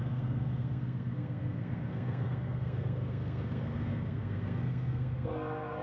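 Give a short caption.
BNSF diesel freight locomotive sounding its multi-note air horn in the grade-crossing pattern, long, long, short, long, the signal for approaching a road crossing, over the steady low rumble of its engine.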